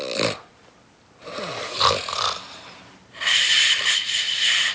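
A man snoring in his sleep: a rough in-breath about one and a half to two and a half seconds in, then a longer, airy out-breath from about three and a half seconds.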